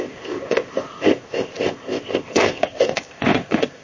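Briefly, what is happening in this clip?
Irregular sharp clicks, jingles and scrapes of a red Swiss Army pocketknife on a metal carabiner being handled while its blade cuts open a cardboard-and-plastic toy package, with crinkles of the packaging.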